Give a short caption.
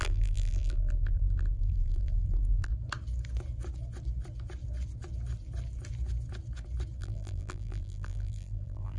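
Precision screwdriver turning in the tiny pentalobe screws on an iPhone X's bottom edge.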